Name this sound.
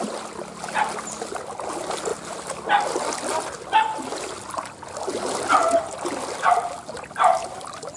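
dog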